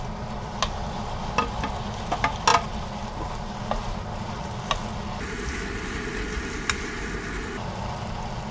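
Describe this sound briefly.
Sliced eggplant, carrot, onion and chilies sizzling in an oiled frying pan as they are stir-fried with a wooden spoon, which knocks sharply against the pan about a dozen times.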